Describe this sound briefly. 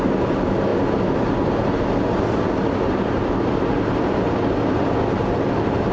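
Steady drone of a semi truck's diesel engine and road noise, heard from inside the cab while cruising at highway speed. Several steady engine tones sit over a low rumble, unchanging throughout.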